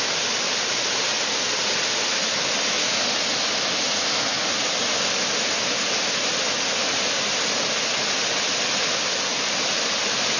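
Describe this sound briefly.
Waterfall pouring into its plunge pool, a steady, unbroken rush of falling water.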